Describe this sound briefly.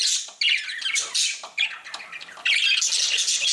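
A flock of pet budgerigars chattering together, a continuous mix of high chirps, warbles and squawks. It opens with a fast, even run of clicking calls, thins out briefly.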